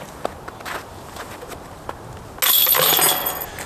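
A sudden clinking clatter lasting about a second, starting a little after halfway, after a few seconds of faint sound.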